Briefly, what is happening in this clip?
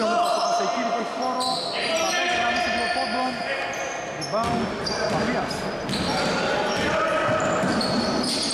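A basketball bouncing on a hardwood gym floor during live play, with players' shoes squeaking in short chirps, all echoing in a large sports hall.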